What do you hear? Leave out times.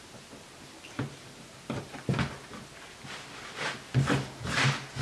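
Small lino-cutting gouge scraping into a lino sheet as small circles are dug out.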